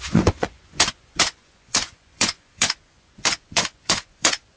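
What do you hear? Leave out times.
Hand-held staple gun firing staples one after another to fasten a rubber mat onto a wooden box frame.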